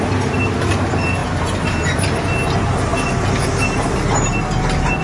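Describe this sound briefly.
Bulldozer's diesel engine running under load as it pushes stone, with frequent knocks and clatter from the machine and rock.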